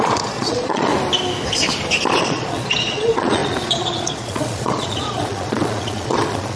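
Tennis doubles rally on a hard court: a serve followed by racket strikes and ball bounces, about seven sharp hits spaced roughly a second apart at an irregular pace.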